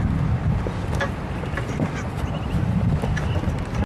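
Footfalls of people running on grass over a low rumble of wind on the microphone, with a few sharp knocks, the clearest about two seconds in.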